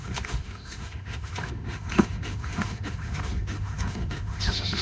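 A horse eating grain feed from a rubber feed tub: lips rummaging through the feed and slow chewing, heard as quiet, irregular small clicks and rustles, with one sharper click a little past two seconds in.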